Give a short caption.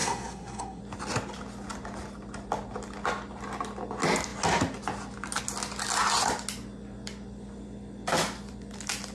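Plastic-wrapped trading card packs and boxes being handled on a table.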